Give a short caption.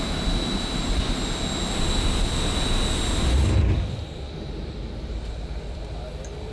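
Jet aircraft noise on an airport apron.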